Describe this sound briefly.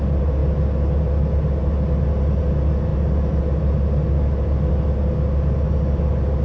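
New Flyer XD60 articulated diesel bus running, heard from inside the passenger cabin: a steady low drone with a constant mid-pitched hum.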